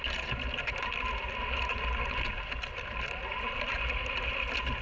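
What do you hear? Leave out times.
A bike riding over a bumpy forest dirt trail.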